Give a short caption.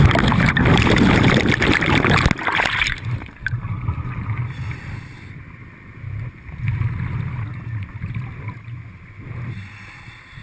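A diver going into the sea.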